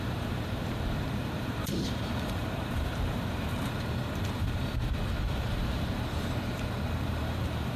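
A vehicle engine idling with a steady low hum, a sharp click about one and a half seconds in and a few soft knocks around the middle.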